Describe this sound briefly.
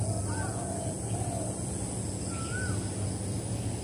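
Several birds chirping and calling in short notes throughout.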